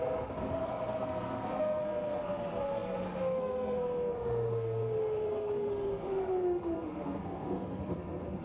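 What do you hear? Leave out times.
MCW Metrobus's differentials whining while the bus is under way, over its Gardner diesel engine and road rumble.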